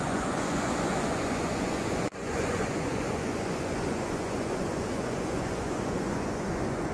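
Flood-swollen mountain river rushing: a steady wash of water noise, broken by a momentary dropout about two seconds in.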